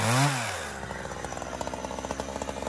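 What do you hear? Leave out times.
Husqvarna 365 X-Torq two-stroke chainsaw running at full throttle while cutting logs, its pitch dipping and recovering again and again as the chain bites into the wood.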